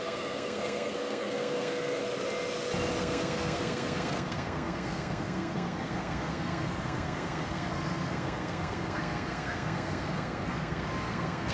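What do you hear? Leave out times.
Heavy construction machinery running steadily.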